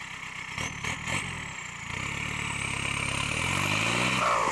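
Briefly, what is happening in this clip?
TDI turbodiesel engines through straight-piped exhausts, heard across several clips. They are revved several times, each rev rising and falling in pitch. After a sudden break, one engine holds a steady idle under a thin whine that climbs slowly in pitch.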